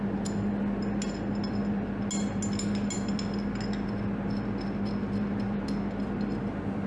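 Light metallic clinks and taps as an aluminium crank-sensor bracket is handled and fitted over two studs, the loudest clink about two seconds in. A steady low hum runs underneath.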